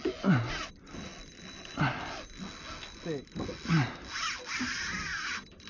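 Fishing reel's drag paying out line in a continuous ratcheting buzz as a big fish makes a long run against light 15 lb line. Short vocal exclamations come over it.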